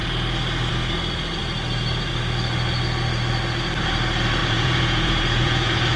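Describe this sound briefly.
Dodge Ram 3500 dually's 5.9-litre Cummins turbo diesel running at low idle as the truck backs slowly, growing gradually louder as it comes closer.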